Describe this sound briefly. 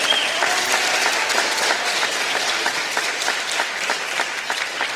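Audience applauding.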